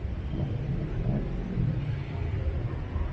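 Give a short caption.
City street traffic: motorbike and car engines running and passing close by, a low rumble that swells and fades as vehicles move.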